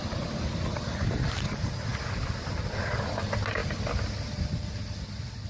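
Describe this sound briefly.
Low rumble of wind on the microphone.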